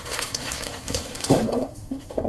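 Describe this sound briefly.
Plastic zip-top bag crinkling and rustling as gloved hands open it and take out soap pieces.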